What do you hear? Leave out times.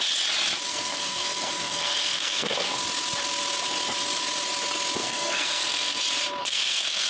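Corded angle grinder running with a steady whine while its disc grinds a metal wheel rim, a loud continuous hiss of abrasive on metal broken by a few short dips.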